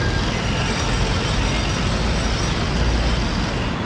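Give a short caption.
Road traffic noise, a steady rumble of vehicles.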